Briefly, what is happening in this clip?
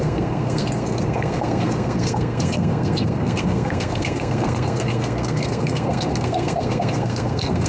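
Water-soluble cutting fluid trickling and dripping from an upturned plastic gallon jug into a band saw's coolant tank, in many small irregular drips, over a low steady hum.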